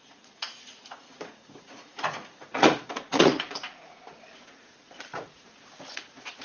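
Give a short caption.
Plastic knocks, clicks and rattles as the S197 Mustang GT's stock airbox and intake tube are worked loose and lifted out of the engine bay.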